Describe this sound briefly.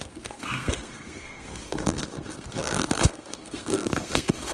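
Cardboard shipping box being cut and torn open: a blade scraping and ripping through packing tape and cardboard.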